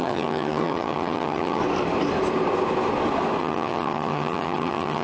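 Croydon Tramlink Bombardier CR4000 tram running steadily along the track, heard from the driver's cab: a continuous rumble of steel wheels on the rails.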